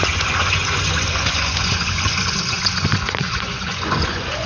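Soaking water pouring and splashing out of a tilted metal basin of wet straw into a cement trough, a steady splashing hiss: the straw is being drained after soaking, as substrate for milky mushroom. A few sharp clicks come about three seconds in.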